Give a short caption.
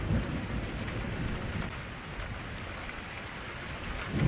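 Steady rain with thunder rolling.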